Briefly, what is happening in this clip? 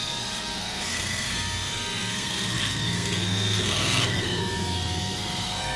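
Philips Norelco MG9000 trimmer with its body-hair head buzzing steadily as it is run through chest hair, with short crackles now and then as the blade cuts.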